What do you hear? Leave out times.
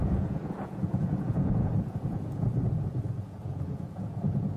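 Thunder-like rumbling noise with no tune or beat, swelling and fading.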